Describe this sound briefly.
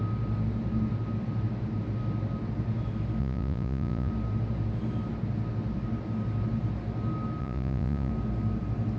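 Steady mechanical hum with a thin, high-pitched whine running through it, unchanging throughout.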